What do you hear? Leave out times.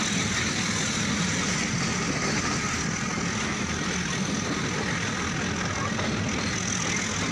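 Steady running noise of a moving train heard from on board: an even, unbroken rumble and rush that holds at one level throughout.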